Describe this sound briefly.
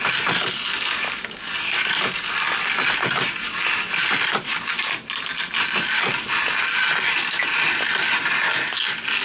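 Auger bit turned by a hand brace boring a hole into plywood: a steady run of small clicks and scraping as the cutters shave the plies and lift wood curls.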